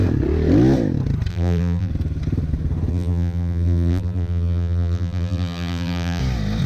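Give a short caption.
Regulmoto dirt bike engine being ridden, its pitch rising and falling several times as the throttle is opened and closed.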